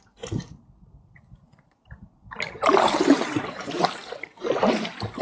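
Water splashing and trickling around a kayak. It comes in about two seconds in, after a nearly quiet stretch with a few small ticks.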